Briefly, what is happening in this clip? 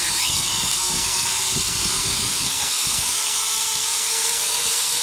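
Zipline trolley running along the steel cable: a steady whirring hiss with a faint hum that slowly rises in pitch.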